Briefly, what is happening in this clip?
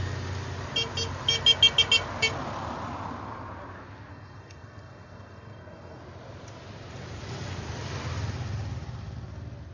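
A car and police motorcycles passing by one after another, each swelling and fading.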